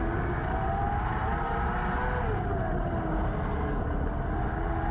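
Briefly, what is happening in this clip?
Junior sprint car's engine heard from the cockpit over a heavy low rumble.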